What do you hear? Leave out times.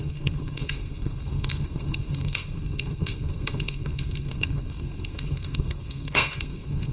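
Wood campfire crackling, with a low steady rumble under a constant scatter of small snaps. Three louder pops stand out.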